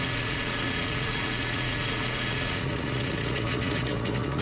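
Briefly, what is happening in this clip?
Electric drill running steadily and drilling into metal.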